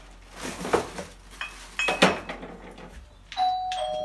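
A few light clicks and knocks, then near the end a two-note doorbell chime, a high note stepping down to a lower held note.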